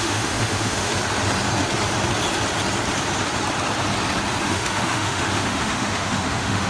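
Steady running noise of four Hornby model Flying Scotsman locomotives' small electric motors and their wheels on the track, with a faint steady hum under an even whirr.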